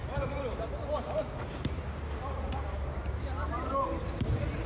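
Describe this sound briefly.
A football being kicked: several sharp thuds.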